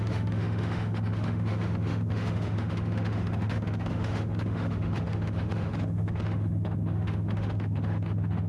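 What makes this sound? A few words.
motorboat engine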